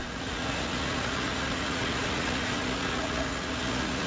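Intercity bus's diesel engine droning at steady revs under load on an uphill grade, heard from inside the cab, with a constant hiss of tyres on the wet road and rain.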